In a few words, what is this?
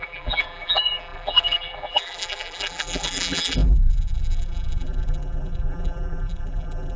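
breaking glass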